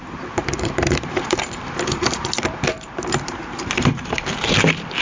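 A bunch of keys jangling and clicking against a caravan door's lock as a key is fitted and worked in it, with a string of sharp clicks, the loudest a few at irregular intervals.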